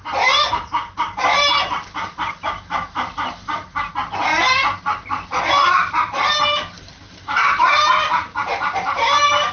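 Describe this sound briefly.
Young chickens calling over and over.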